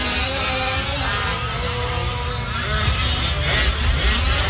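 Engines of fifth-scale RC off-road race trucks buzzing together, their pitch rising and falling with the throttle.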